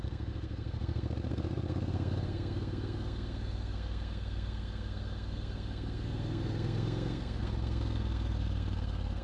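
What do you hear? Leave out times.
Honda X-ADV 750's parallel-twin engine through an SC-Project titanium slip-on exhaust, accelerating in rising sweeps that drop back at each gear change.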